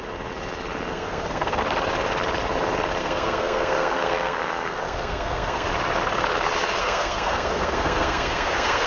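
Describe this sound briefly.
Sikorsky UH-60M Black Hawk helicopter's main rotor and twin General Electric T700 turboshaft engines running steadily as it hovers low and settles onto the runway. The loudness swells and dips a little.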